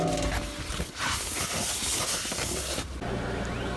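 A sharp knock with a brief ring, then a steady hiss lasting about two and a half seconds: an aerosol cleaner being sprayed onto a surface grinder's magnetic chuck. Near the end a low steady hum takes over.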